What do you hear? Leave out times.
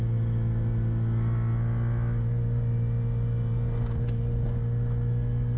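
Van engine under way, heard from inside the cab.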